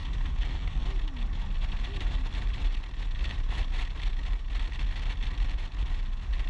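Motorcycle engine running at a steady cruise, with wind rushing and buffeting over the helmet-mounted microphone.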